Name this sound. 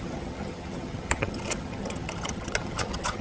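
screwdriver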